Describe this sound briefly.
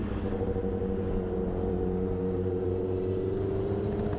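Kawasaki ZX-6R inline-four engine running at a steady low cruise under the rider, with wind and road noise; its pitch dips slightly.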